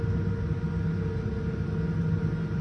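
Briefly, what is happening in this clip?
Steady cabin drone of a Boeing 787-10 taxiing with its engines at low power, heard from a window seat over the wing.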